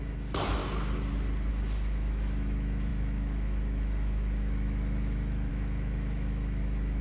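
A single sharp snap from a fast taekwondo form movement, about half a second in, ringing briefly in the hall, over a steady low hum.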